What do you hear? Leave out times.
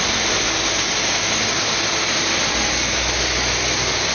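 Pressure washer jet spraying onto a paved floor: a steady, unbroken hiss of high-pressure water.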